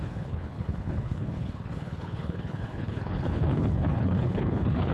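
Motorcycle engine running as the bike is ridden along a road, heard from the rider's seat. It grows louder about three and a half seconds in. A single sharp tick comes just before the end.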